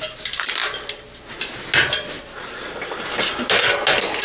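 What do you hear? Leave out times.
Scattered light metallic clinks, knocks and rattles as a spoked bicycle wheel is handled and turned while cloth rim tape is fitted into the rim.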